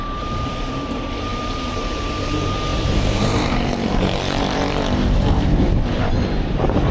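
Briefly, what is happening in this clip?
Miller rotator tow truck on a Peterbilt chassis working its boom: a warning alarm beeps over and over on one pitch while the diesel engine runs underneath.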